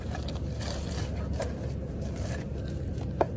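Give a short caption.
Crinkling and scraping of a clear plastic wrap being peeled off a paper cup of instant ginger honey tea.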